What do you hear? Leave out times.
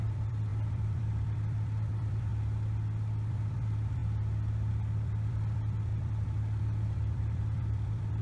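Cessna 180 Skywagon's flat-six Continental O-470 engine and propeller running steadily in flight, heard from inside the cabin as a loud, even drone.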